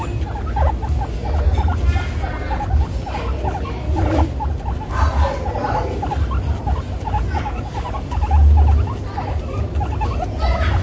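Guinea pigs making short, quick squeaks, several a second, with bits of rustling and a low rumble underneath.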